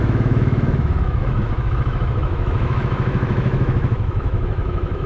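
Motorcycle engine running with a steady pulsing beat as the bike rides along; the engine note drops a little about a second in.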